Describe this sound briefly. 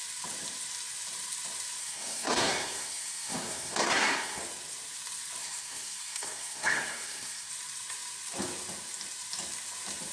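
A metal spoon stirring food in a large stainless steel stockpot, knocking sharply against the pot several times, over a steady sizzling hiss from the pot on the gas burner.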